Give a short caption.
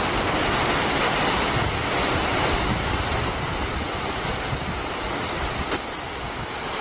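Wind rushing over the microphone.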